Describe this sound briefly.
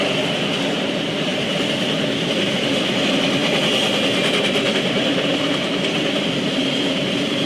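Freight train of autorack cars rolling steadily past, a continuous wheel-on-rail noise heard through a trackside webcam's microphone.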